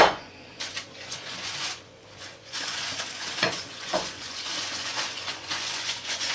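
Metal baking tray knocking against a glass bowl as roasted peppers are slid off it, with a sharp knock just after the start and lighter knocks later. The foil lining rustles in a steady hiss through the second half as it slides into the bowl with the peppers.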